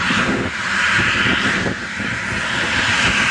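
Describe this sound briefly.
Boeing 737-800 CFM56 turbofan engines running at high thrust for take-off: a steady, loud rush of jet noise with a faint whine over it.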